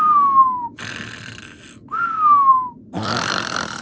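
Two falling whistled notes, each just under a second long and about two seconds apart, as part of a comic imitation; shortly before the end a loud, rushing, open-mouthed noise follows.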